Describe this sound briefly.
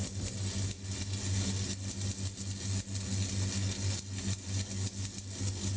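Steady low electrical hum of workshop machinery, pulsing evenly, over a light hiss.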